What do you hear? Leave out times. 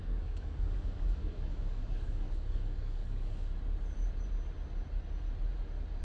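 Steady low rumble of a car driving in city traffic, heard from inside the cabin.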